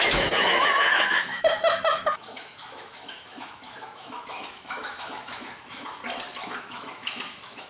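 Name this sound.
bathtub water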